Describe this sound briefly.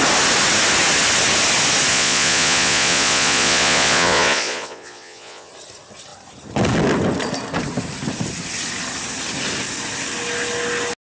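MOMO-2 rocket's engine at lift-off: a steady hiss.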